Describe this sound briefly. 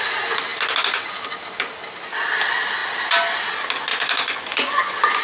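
A hand socket ratchet clicking in five quick runs of a few clicks each as the RB25DET's crankshaft is turned over by hand through two revolutions to check the cam timing marks. Between the runs there is a hiss of air as the pistons push it in and out of the open engine like a big air pump.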